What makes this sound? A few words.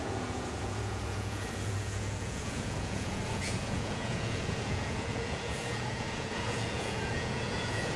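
freight train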